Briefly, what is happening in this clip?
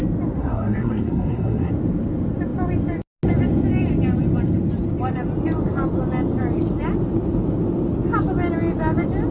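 Airliner cabin noise in flight: a loud, steady low rumble of the jet engines and airflow.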